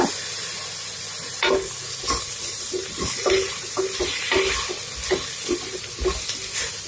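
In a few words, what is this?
frying food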